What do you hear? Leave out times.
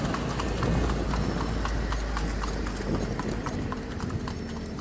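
Hooves of a pair of cart horses pulling a tomtom clip-clopping on a paved street in a quick, even rhythm, over a steady low rumble.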